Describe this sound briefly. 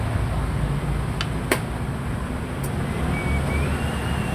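A steady low background rumble.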